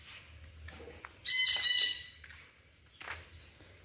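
A sun conure gives one loud, harsh squawk lasting under a second, about one and a half seconds in.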